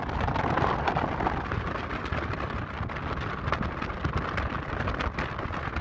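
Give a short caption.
Wind rushing and buffeting over an open buggy travelling at highway speed, with the vehicle's running noise underneath.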